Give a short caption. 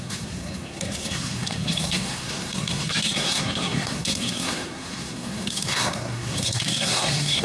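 Dry, dusty sand-cement chunks crunching and crumbling between the hands, with a stream of small crackles and grit pattering down into a basin.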